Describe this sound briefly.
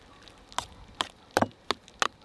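Water poured into glass mason jars packed with cooked mushrooms for hot-pack canning, with scattered sharp clinks of glass and metal lids as the jars are filled and capped.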